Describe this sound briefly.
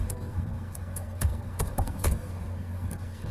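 Keys tapped on a computer keyboard.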